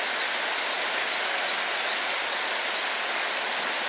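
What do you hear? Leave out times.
Steady rain falling, an even hiss of drops that holds the same level throughout.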